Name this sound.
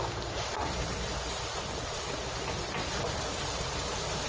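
frying onions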